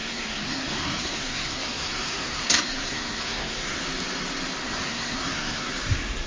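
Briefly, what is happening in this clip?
Food frying in hot oil in a pan, sizzling steadily, while a utensil stirs it and clicks and knocks against the pan, most busily in the first two-thirds.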